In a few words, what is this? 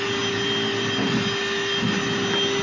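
vacuum cleaner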